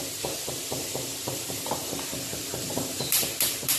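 Low kitchen room tone, then near the end four sharp clinks in quick succession, about three a second, as kitchenware is handled at the stove.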